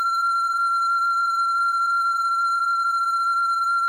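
Steady, unbroken high-pitched test tone, the kind played over television colour bars.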